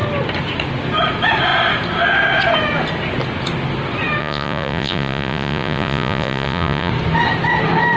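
A rooster crowing in the background, about one and a half seconds in and again near the end, over a steady low hum, with a few sharp clicks.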